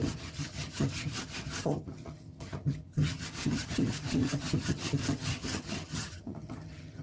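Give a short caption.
Dough being rolled out by hand on a wooden board with a thin wooden rolling pin, in long runs of rapid, even rubbing strokes broken by sharp knocks of the pin on the board.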